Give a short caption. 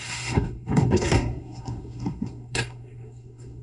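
Handling noises of metal motor parts on a workbench as a fan motor's stamped-metal end cap is set into a bench vise.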